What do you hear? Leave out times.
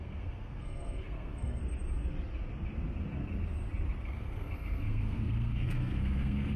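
Road traffic.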